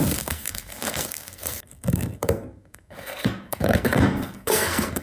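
Unboxing handling sounds: plastic film crinkling and tearing as it is peeled off a cardboard box, then the box being opened with scraping and a sharp thunk about two-thirds through, and a zipper on a fabric carrying bag being worked near the end.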